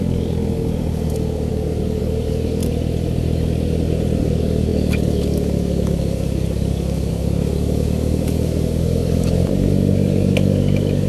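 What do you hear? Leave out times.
An engine running steadily as a low hum.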